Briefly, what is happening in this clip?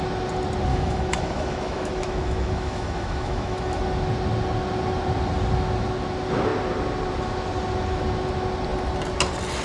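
Go-kart driving laps, heard from on board.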